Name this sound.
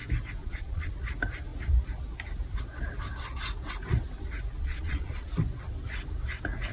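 paintbrush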